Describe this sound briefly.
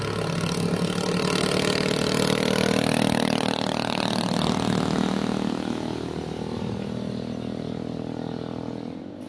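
A motor vehicle passes on the road.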